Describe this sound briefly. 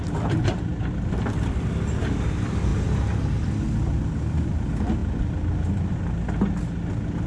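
JCB 3DX backhoe loader's diesel engine running steadily under load while the bucket digs, with scattered knocks and scrapes of the bucket in the soil.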